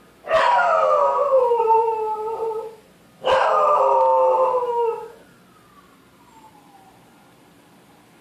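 Corgi howling at a siren: two long howls, each starting loud and sliding down in pitch, the second starting about two and a half seconds in and slightly shorter.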